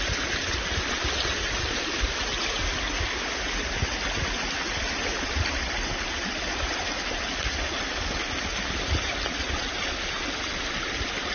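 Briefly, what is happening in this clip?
Small, shallow forest stream running over stones and a little cascade: a steady rush of water.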